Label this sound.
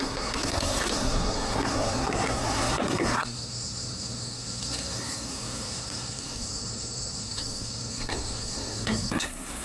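angle grinder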